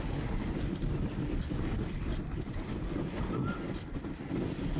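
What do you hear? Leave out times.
Dog sled running over packed snow behind a husky team: a steady low rumble from the runners, with wind buffeting the microphone.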